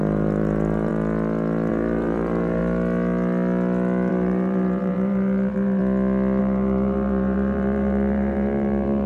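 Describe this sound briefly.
Vintage Chrysler air raid siren, repowered with a replacement motor, sounding a steady, many-toned wail.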